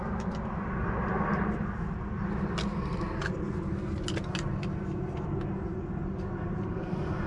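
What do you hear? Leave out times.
Plastic-cased circuit breakers clicking and clacking against one another as they are picked out of a plastic bag, with bag rustling between the irregular clicks, over a steady low rumble.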